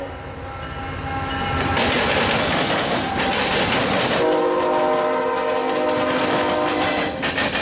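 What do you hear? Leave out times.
Norfolk Southern diesel locomotive air horn sounding three blasts as a coal train approaches a diamond crossing.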